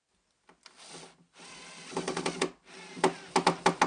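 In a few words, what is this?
cordless drill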